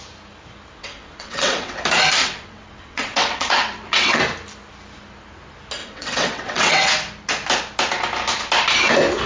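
Coins going into a Lars Berg Spar 7 coin-flick machine and rattling through its mechanism. There are four short bursts of clicking and rattling, each a second or two apart.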